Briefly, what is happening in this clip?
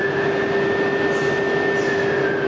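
An ATC CNC router spindle cutting grooves in an MDF sheet, running as a steady whine over the noisy hiss of the cut.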